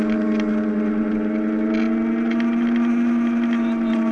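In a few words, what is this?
electric motor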